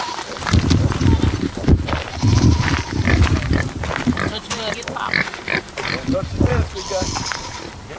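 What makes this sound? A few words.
pig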